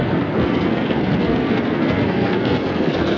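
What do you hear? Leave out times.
Strong force-6 wind blowing across the microphone, a steady, loud rumbling noise with no break.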